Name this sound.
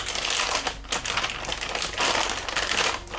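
plastic bag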